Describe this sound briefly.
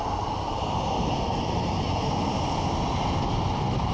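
Wind buffeting the camera's microphone over the low rumble of bicycle tyres on a concrete sidewalk while riding.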